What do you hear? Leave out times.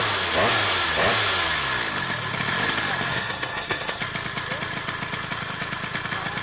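Two-stroke Piaggio scooter engine with a 77cc big-bore kit and an expansion-chamber exhaust, running on its first start. It idles.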